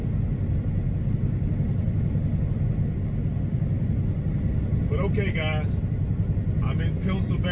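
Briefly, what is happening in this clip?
Steady low rumble of a truck's engine and tyres, heard inside the cab while cruising at highway speed.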